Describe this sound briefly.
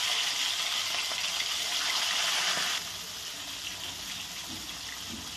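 Pieces of hilsa fish sizzling in hot oil in a wok, with a steady hiss.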